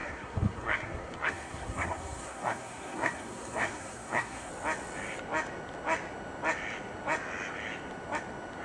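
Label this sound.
duck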